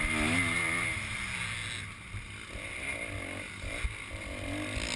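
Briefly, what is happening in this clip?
Motocross bike engine heard from on board, revving hard and dropping back again and again as the rider accelerates, shifts and backs off through turns, with a few sharp knocks from the bike over the rough track.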